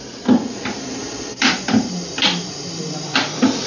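A series of about eight short, sharp taps, irregularly spaced.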